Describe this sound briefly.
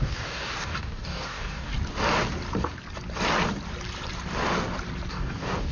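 Wind rumbling steadily on the microphone at the water's edge, over a series of short splashes and knocks as a plastic canoe is pushed off from the shore and paddled.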